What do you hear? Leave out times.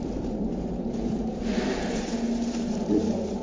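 Rustling from clear plastic gloves and light clicks and knocks from a plastic laser toner cartridge (for an HP LaserJet 402dn) as it is turned over and handled; a steady rustling noise with occasional sharp clicks.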